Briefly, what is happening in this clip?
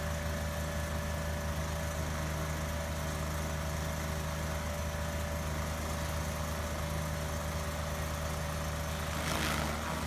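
Stump grinder's gasoline engine idling.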